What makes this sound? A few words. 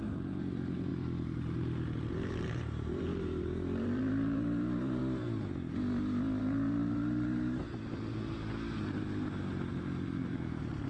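dirt bike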